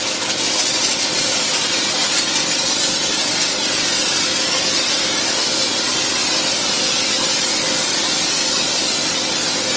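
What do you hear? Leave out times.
Spray gun of a pressurised foam wash tank hissing steadily as it sprays thick foam.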